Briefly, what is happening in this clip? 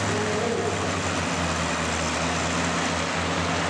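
Combine harvester engines running steadily as the machines drive slowly past, a constant low engine drone with no revving.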